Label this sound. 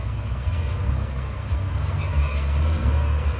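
vehicle engine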